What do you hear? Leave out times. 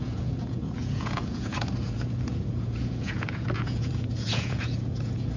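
Pages of a picture book being turned and pressed flat by hand: faint paper rustles and soft taps.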